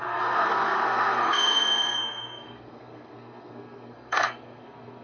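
Microwave oven humming as its timer runs out, then a single bell ding about a second in that rings on for about a second. A short click follows about four seconds in.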